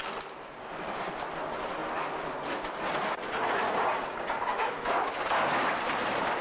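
Scrapped car bodies crunching and clanging as a crane's grab crushes and lifts them: a dense, loud run of metal crashes and grinding.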